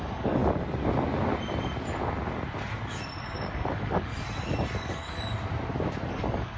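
Train wheels rumbling on the rails as passenger coaches run slowly into a station platform, with faint high-pitched wheel squeals.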